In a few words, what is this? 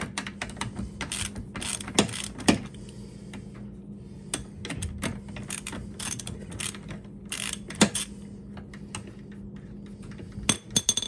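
wrench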